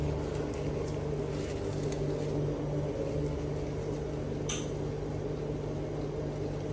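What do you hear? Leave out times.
Steady low mechanical hum.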